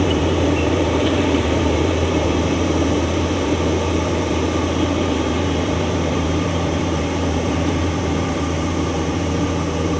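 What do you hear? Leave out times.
Hitachi Zaxis 200 excavator's diesel engine running steadily, heard close from the machine itself, a constant low hum.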